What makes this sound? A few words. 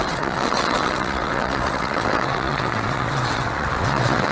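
vehicle engine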